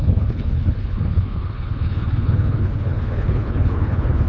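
Bajaj Dominar 400's single-cylinder engine running while the bike is ridden and slows down, with wind rushing over the microphone.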